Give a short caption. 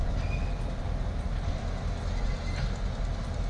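Queensland Rail diesel locomotives running past close by, a loud low engine rumble with steady tones.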